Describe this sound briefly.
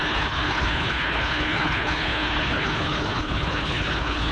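Rolls-Royce Trent 800 turbofans of a British Airways Boeing 777-200ER running at taxi power as the airliner rolls toward the runway. The engine noise is steady, with a low hum held under it throughout.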